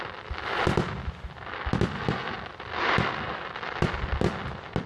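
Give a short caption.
Aerial fireworks display.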